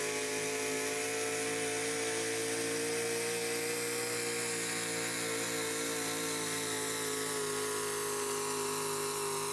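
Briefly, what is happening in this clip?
Pickup truck's engine at full throttle pulling a sled.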